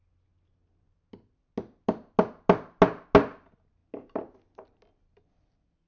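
Small hammer tapping a tapered steel pin into the hub of a brass phonograph gear on its steel shaft, set in a V-block. There is one light tap, then six sharp metallic strikes about three a second, each with a short ring, then four lighter taps as the pin seats solid.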